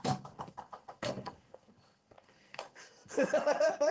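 Two sharp smacks of a plastic water bottle swung at a man, one right after the other, followed by a scatter of lighter taps. Near the end comes a burst of men's hearty laughter.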